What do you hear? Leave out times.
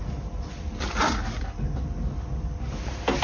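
Handling noise from plumbing work.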